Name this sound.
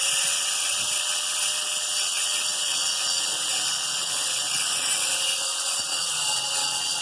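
angle grinder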